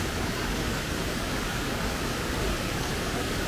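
Steady, even rushing of a waterfall almost 100 feet tall.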